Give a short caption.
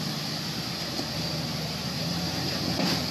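Rock crawler buggy's engine running at low speed as it crawls down a rock ledge, growing slightly louder as it comes closer.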